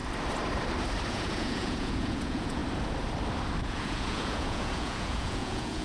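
Steady rush of wind on the microphone of a moving bicycle, with the tyre noise of cars passing close by on the adjacent road swelling and fading twice. A short knock about three and a half seconds in.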